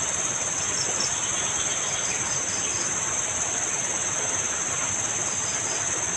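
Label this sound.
insects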